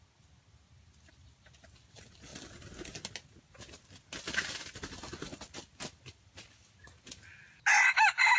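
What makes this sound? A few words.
rooster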